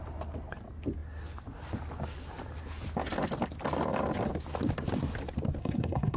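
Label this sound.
fishing tackle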